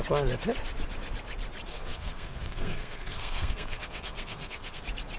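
Wooden hand drill spun between the palms against a wooden hearth board to make fire: a rapid, even rubbing of wood on wood in quick repeated strokes.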